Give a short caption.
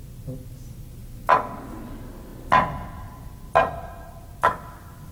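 Darbuka (goblet drum) struck with single sharp, ringing strokes.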